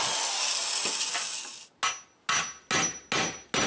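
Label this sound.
rotary tool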